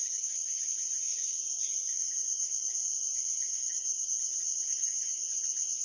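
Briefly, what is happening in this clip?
Steady high-pitched insect chorus, continuous and unchanging.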